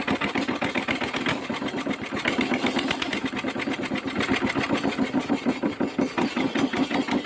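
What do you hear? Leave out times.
Kubota single-cylinder diesel engine running with a steady, rapid firing beat.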